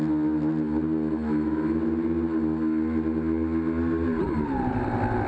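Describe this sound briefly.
Tricopter's electric motors and propellers buzzing steadily.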